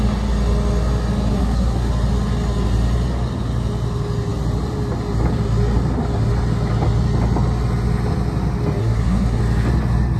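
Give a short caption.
Diesel engine of a hydraulic excavator running steadily under load.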